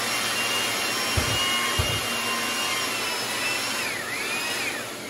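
Belt sander running while sanding a hardwood board, with the steady rush of its dust-extraction vacuum behind it. Its motor whine dips briefly in pitch about four seconds in.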